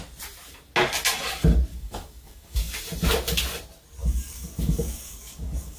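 Aluminium cake pans and glass goblets of a tiered stand clacking as they are set down and handled, with a sharp knock about half a second in. A cloth rubs over the tiers between softer knocks.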